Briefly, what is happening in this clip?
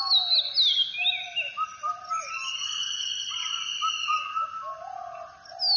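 Birds chirping and calling, with a lower cooing call among the chirps.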